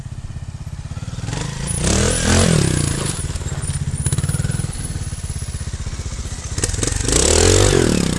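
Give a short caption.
Trials motorcycle engine running at low revs, with short throttle blips and a few sharp knocks.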